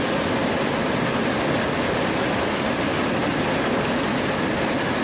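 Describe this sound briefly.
Heavy rain pouring steadily onto corrugated metal roofs: a dense, even hiss with no thunder.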